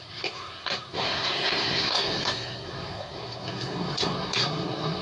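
Spatula clinking and scraping against a thin metal wok as chicken pieces in sauce are stirred: about six sharp clinks, some in quick pairs, over a steady sizzle that grows louder about a second in.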